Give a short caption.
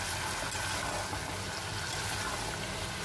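Stir-fried green beans, cabbage and potato bubbling in a little sauce in a nonstick pan, with a spatula stirring through the vegetables and knocking lightly against the pan several times.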